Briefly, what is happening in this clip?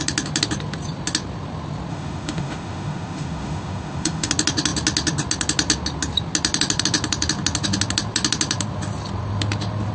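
Metal palette knife pressing, spreading and folding thick wet acrylic paint on a smooth surface.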